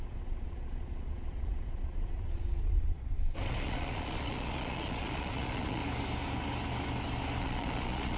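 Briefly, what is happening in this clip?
Diesel engine of an Isuzu Giga 6x4 dump truck running while its hydraulic hoist tips the bed.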